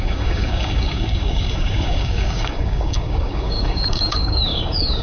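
Steady low outdoor rumble by a flooded creek, with a few sharp clicks and a short high whistle that falls in pitch about four seconds in.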